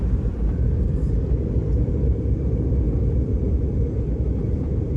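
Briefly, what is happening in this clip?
Cabin noise of a Boeing 717 on its landing rollout: a steady low rumble, with the whine of its rear-mounted Rolls-Royce BR715 turbofans holding steady.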